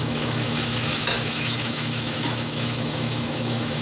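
Food sizzling steadily in a frying pan on an electric stove, with a light click about a second in.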